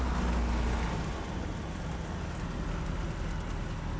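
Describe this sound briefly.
Fournier RF 5 motorglider's flat-four engine running, heard from inside the cockpit while the aircraft taxis on the ground. Its speed rises and eases off a few times.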